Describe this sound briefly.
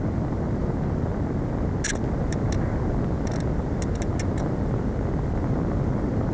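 Steady wind rush on the onboard camera microphone of a Slow Stick RC plane gliding on its descent. There is no motor tone, and a few brief clicks come now and then.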